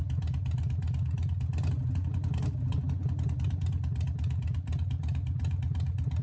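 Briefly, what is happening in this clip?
Harley-Davidson Forty-Eight's 1200 cc V-twin idling steadily through Vance & Hines Shortshots exhaust with the baffles removed: a loud, deep, even exhaust beat, at about 91–92 dB right by the pipes.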